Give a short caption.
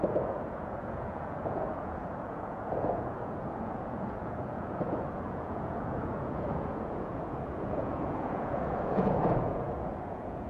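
Steady outdoor background rumble with a few soft bumps now and then.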